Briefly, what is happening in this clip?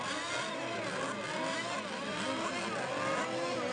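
Several radio-controlled sport hydro racing boats running at speed on the water. Their overlapping engine whines keep rising and falling in pitch as the boats pass and turn.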